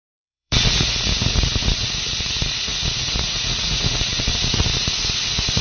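Aluminium stovetop pressure cooker whistling: a loud, steady hiss of steam escaping past the lifted weight valve once the cooker has reached pressure. It starts abruptly about half a second in and stops abruptly.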